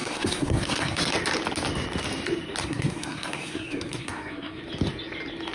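Plastic snack bags and a soft plastic wipes packet crinkling and rustling under a small capuchin monkey's hands and feet as it rummages. There are scattered light clicks, and a louder knock about half a second in.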